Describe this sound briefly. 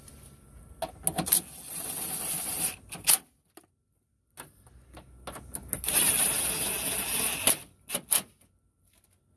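Plastic washer fluid reservoir and its mounting hardware being handled and set onto a fender stud: scattered clicks and knocks.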